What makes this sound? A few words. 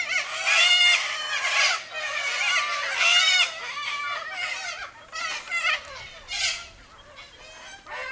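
cockatoo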